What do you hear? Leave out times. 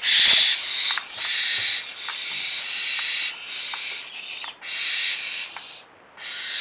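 Barn owls calling.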